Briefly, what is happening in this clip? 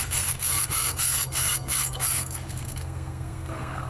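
Water splashing as a hooked fish thrashes at the surface beside a kayak.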